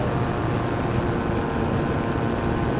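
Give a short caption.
A model airplane's motor and propeller running steadily under a rush of wind, heard from a camera on board.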